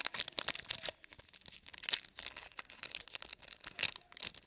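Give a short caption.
Glossy Topps Chrome baseball cards being slid and shuffled against each other in the hands.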